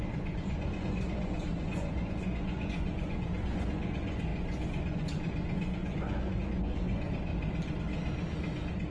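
Steady machine hum with a few held tones, and faint soft clicks of fingers mixing rice against a ceramic bowl.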